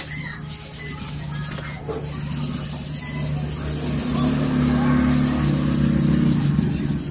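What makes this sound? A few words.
cloth wiping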